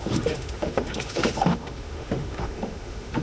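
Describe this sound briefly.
Water hyacinth leaves rustling and crackling as hands push and pull through them, with irregular small knocks, over a low wind rumble on the microphone.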